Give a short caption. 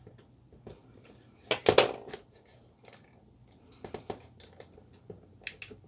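Clicks and knocks of a laser printer fuser assembly's plastic parts and metal clips being worked loose by hand, with tool handling on the table. The knocks are scattered and irregular.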